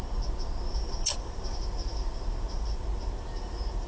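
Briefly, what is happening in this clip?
Steady low engine and road rumble of a car driving slowly, heard from inside the cabin, with a faint high-pitched wavering whine throughout.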